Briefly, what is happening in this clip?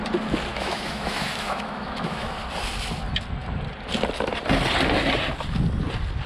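Scrap and wood debris being shifted and pulled about by hand: irregular scraping, rustling and knocking, with a few sharper cracks.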